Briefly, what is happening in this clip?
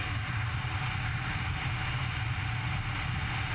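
Steady wind and road noise at riding speed on a Kawasaki Concours 1400 sport-tourer.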